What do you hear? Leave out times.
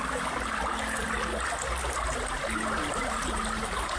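A shallow woodland stream running and trickling over stones, a steady even rush.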